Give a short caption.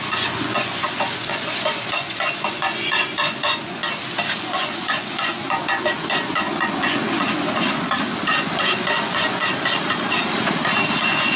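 Egg omelet being chopped and stirred on a hot flat iron griddle: a metal spatula clatters and scrapes against the iron in rapid strokes over a steady sizzle.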